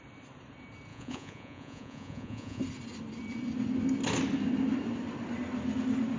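Locomotive-hauled passenger train of coaches rolling slowly past along the platform, its wheels' rumble growing louder as the coaches come by, over a steady low hum. A single sharp clack about halfway through.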